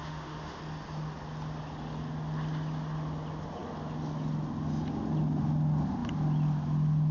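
B-29 bomber's four radial piston engines droning steadily in the distance, growing louder near the end as the aircraft approaches.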